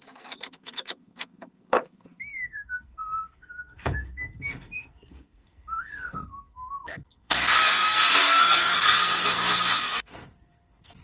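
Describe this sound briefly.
Wooden box parts being handled and fitted: repeated knocks and taps of boards and OSB panels.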